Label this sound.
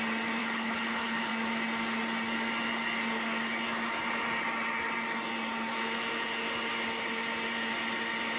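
blender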